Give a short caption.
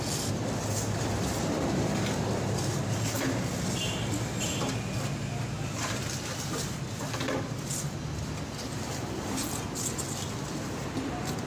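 Steady low engine drone of road traffic, with scattered knocks and scrapes from work on wet concrete.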